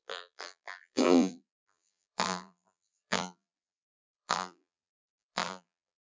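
A series of hand blows on a person's back during percussion (strike) therapy: several quick ones, then single blows about one a second. About a second in there is a short voiced grunt with a falling pitch, the loudest sound.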